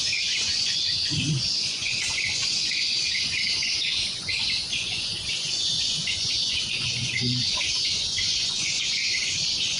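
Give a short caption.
Dense, steady chorus of insects with a high, rapidly pulsing buzz, with no break.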